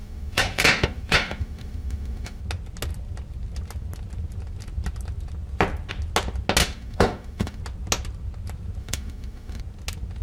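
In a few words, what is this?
crackling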